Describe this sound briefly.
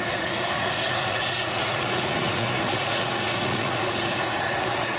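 Case IH 2166 Axial-Flow combine harvesting corn: its diesel engine and threshing machinery run with a steady, loud drone.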